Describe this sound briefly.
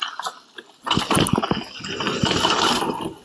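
Mountain bike riding down a dirt freeride trail: a rush of tyre and wind noise in uneven surges, with knocks and rattles from the bike over bumps and landings, cutting out briefly several times.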